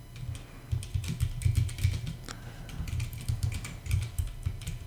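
Typing on a computer keyboard: faint, irregular keystrokes.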